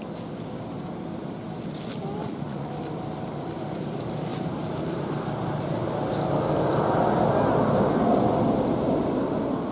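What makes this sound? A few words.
traffic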